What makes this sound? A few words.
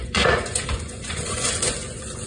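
glass dish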